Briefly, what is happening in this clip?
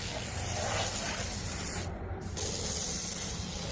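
Water hose spraying.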